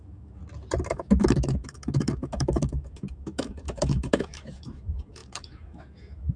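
Typing on a computer keyboard: a fast, uneven run of faint key clicks that stops about five and a half seconds in.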